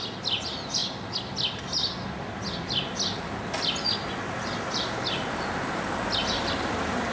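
Small birds chirping, quick short chirps several a second, thinning out in the second half, over a steady background hiss that grows a little louder near the end.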